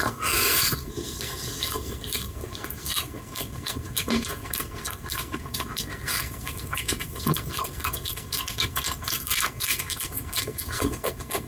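Close-miked chewing of spicy chowmein noodles and fried chicken lollipop: a steady run of small wet mouth clicks and soft crunches, with a short noisy sound about half a second in.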